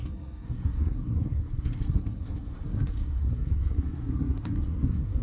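Boat engine running steadily: a low rumble with a constant hum, mixed with wind noise, and a few light clicks and knocks scattered through it.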